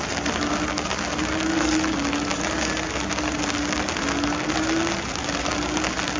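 Heavy, torrential rain pouring steadily, a dense hiss with many small drop clicks. Under it runs a low tone that wavers up and down in pitch in short, overlapping stretches of about half a second each.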